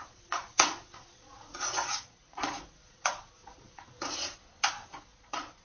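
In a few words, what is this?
spatula on pan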